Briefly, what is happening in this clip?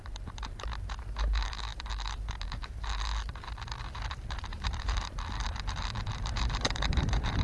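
Riding a bicycle on a paved path: a steady low wind-and-road rumble on the microphone, with frequent small clicks and rattles from the bike and camera.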